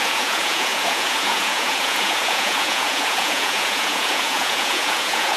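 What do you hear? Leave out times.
A forest stream running: a steady, unbroken rush of flowing water.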